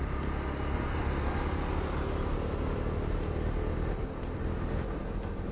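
Bajaj Dominar's single-cylinder engine pulling steadily as the motorcycle gathers speed on the road, mixed with a heavy rumble of wind and road noise on the bike-mounted microphone.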